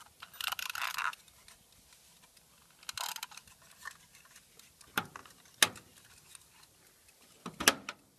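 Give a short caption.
Handling noises.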